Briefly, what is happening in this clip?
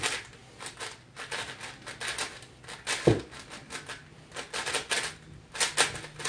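Rapid clicking and clacking of a magnetic 5x5 speedcube (Cubicle Angstrom Wushuang M) as its layers are turned at speed during a solve, with brief pauses between bursts of turning.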